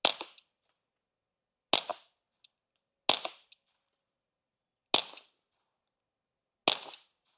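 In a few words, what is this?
pistol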